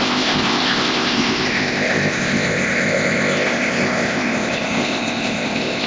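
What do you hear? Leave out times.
Small stream running: a steady rush of water.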